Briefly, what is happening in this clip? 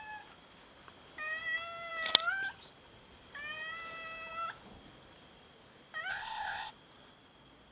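Two stray cats meowing in turn for food.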